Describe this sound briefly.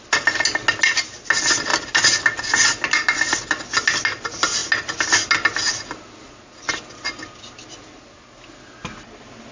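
OTIS Star Chamber cleaning tool twisted back and forth in an AR-style rifle's upper receiver, scrubbing the chamber and locking-lug recesses.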